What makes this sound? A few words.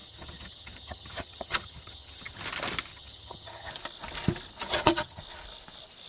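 crickets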